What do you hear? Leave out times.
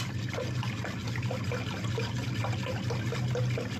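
Liquid ube ice candy mixture being stirred briskly in a stainless steel pot: steady sloshing and swirling, with frequent light clicks of the utensil against the pot. A steady low hum runs underneath.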